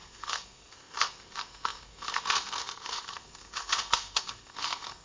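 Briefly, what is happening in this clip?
A 3x3 Rubik's cube being turned very fast in a speedsolve: rapid runs of plastic clicks and clacks from the turning layers.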